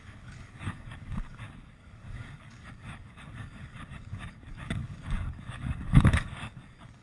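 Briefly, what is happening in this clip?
Skis sliding and carving through soft, wet snow, an uneven rushing swish that swells with each turn, with wind buffeting the microphone.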